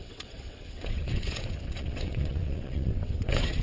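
Mountain bike riding down a dirt trail: rumble of wind on the microphone and tyres on dirt, with scattered clicks and rattles from the bike. It grows louder about a second in.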